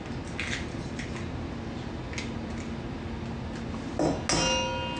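Eggs being cracked by hand: faint taps and shell crackles, then a knock about four seconds in and a sharp knock against the mixing bowl that leaves the bowl ringing for about a second.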